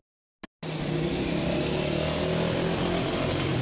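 Two short clicks, then a motor running steadily with a low hum.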